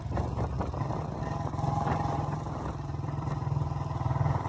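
Motorcycle engine running steadily as the bike cruises along, heard from on the moving bike.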